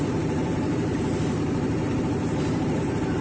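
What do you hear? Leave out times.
Engine of construction-site machinery running steadily and loud at a constant speed.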